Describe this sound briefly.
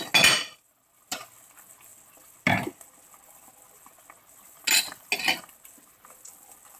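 Kitchen clatter of a metal spoon against a stainless pan and utensils being set down.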